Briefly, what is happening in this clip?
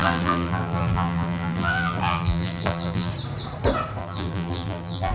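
Chickens clucking.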